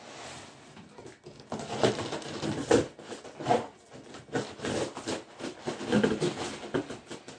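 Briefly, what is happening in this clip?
A large cardboard shipping box being cut open and handled: scattered scrapes, knocks and crinkling of cardboard and packing.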